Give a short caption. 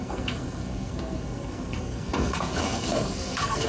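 Metal ladles stirring and scraping in steel pans of simmering curry on a gas range, over a steady background hiss.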